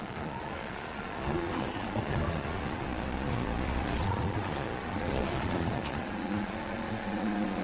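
Garbage truck engine running as the truck pulls forward, a steady drone with a humming tone that strengthens from about five and a half seconds in.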